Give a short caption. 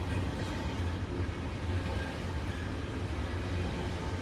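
CN double-stack intermodal freight train rolling past close by: a steady rumble of container cars, with wheels clicking over the rail joints.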